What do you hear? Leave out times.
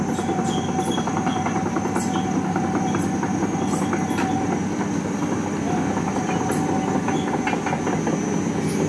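Komatsu crawler excavator travelling on its steel tracks: the diesel engine runs steadily under the clanking and squealing of the track links.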